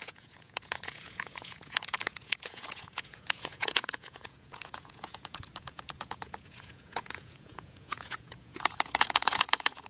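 Foil tuna pouch crinkling as it is squeezed and shaken out into a metal canteen cup: a string of sharp crinkles and crackles, thickest about eight and a half seconds in.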